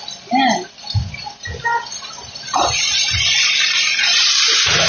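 A few light knocks of a slotted spoon in a non-stick pan, then onion, pork and tomato sizzling as they are stirred. The sizzle starts about three seconds in and grows louder a second later.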